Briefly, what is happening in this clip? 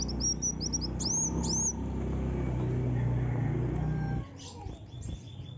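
Female kolibri wulung sunbird calling: bursts of high, sharp chirps that each rise and hook over, several times with pauses between.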